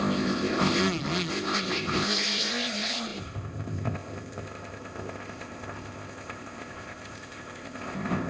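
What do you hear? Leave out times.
GP123 petrol engine of a large-scale RC aerobatic plane with RE2 tuned exhausts, running on the ground with a propeller. It settles to a steady run, its revs wobble up and down briefly.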